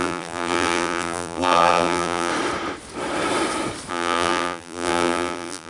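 A person breathing heavily close to the microphone, in and out about once a second, with the strongest breath about one and a half seconds in.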